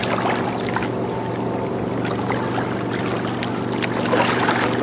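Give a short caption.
Small waves lapping and splashing against a stone riverbank.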